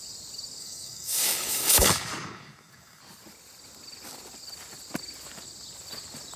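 Mini forged black-powder cannon firing: a short hiss as the fuse burns into the charge, then one sharp, very loud bang about one and a half seconds in. Insects buzz steadily in the background.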